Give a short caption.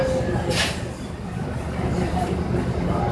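Steady low hum of café room noise.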